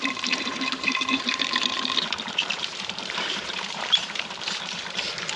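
Water trickling and dripping at a center pivot sprinkler drop hose while its plastic nozzle is fitted back on, with small plastic ticks and one sharp click about three and a half seconds in.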